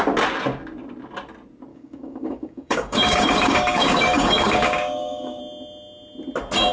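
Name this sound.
bell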